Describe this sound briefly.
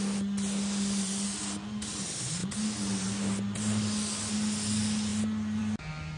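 Compressed-air spray gun hissing as it sprays paint onto steel wheelbarrow parts, broken by several short pauses.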